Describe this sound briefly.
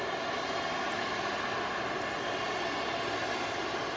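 Airbus A319 airliner's turbines running with a steady jet whine and roar while the aircraft is pushed back by a tug.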